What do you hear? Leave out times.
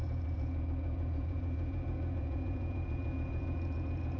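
Semi truck's diesel engine running at low speed while reversing with a lowboy trailer, with a thin high whine drifting slowly in pitch.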